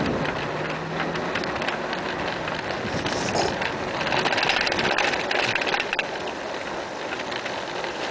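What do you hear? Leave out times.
Bicycle rattling and clicking as it rolls over a rough, patched asphalt path, in bouts of dense rattle over a steady rush of wind and tyre noise.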